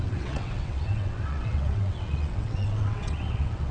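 Birds chirping in short scattered calls over a low, steady rumble.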